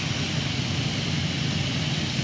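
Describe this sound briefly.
Steady outdoor background noise: a low, even rumble with a high, steady hiss over it, and no distinct events.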